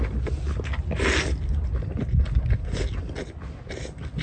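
A man slurping and chewing rice vermicelli noodles from a spoon, with the longest, loudest slurp about a second in and shorter ones later. A single dull knock sounds about halfway through.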